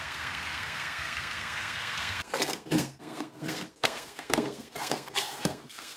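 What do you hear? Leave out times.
HO-scale model trains running on track: a steady rolling hiss of wheels and motors, broken by a few abrupt changes.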